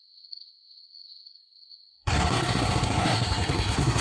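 Crickets trilling steadily. About halfway through, a motorcycle engine comes in suddenly and loudly, running with a fast, even beat.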